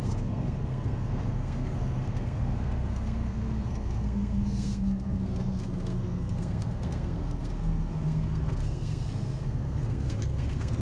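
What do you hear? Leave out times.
Lorry engine running under way, heard from inside the cab, its pitch stepping up and down several times with engine speed and gear changes.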